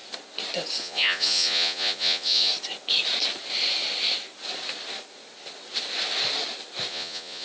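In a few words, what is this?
clothing rustle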